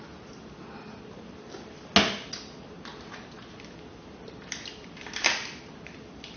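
Crab leg shells cracking as they are snapped apart by hand: a few sharp cracks, the loudest about two seconds in and another about five and a half seconds in, with smaller snaps between.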